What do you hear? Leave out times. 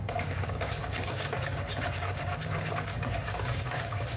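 Hand whisk beating batter in a plastic bowl: rapid, continuous tapping and scraping of the whisk against the bowl.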